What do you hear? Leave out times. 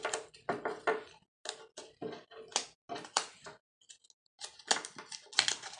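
Paper fish cutouts being pressed and taped onto a wooden clothespin on a tabletop.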